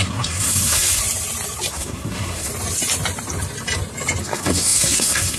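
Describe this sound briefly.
Sonalika DI 47 tractor's diesel engine running as it hydraulically tips its fully loaded trolley.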